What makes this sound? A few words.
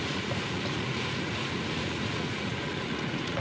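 frying food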